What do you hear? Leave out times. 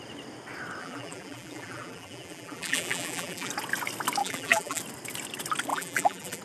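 Water trickling and dripping off a fishing net trap as it is lifted out of a river.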